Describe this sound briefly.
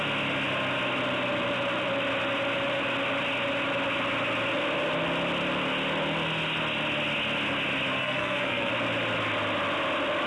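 Motorcycle engine heard on board, its pitch falling and rising again and again as the rider eases off into tight bends and accelerates out of them.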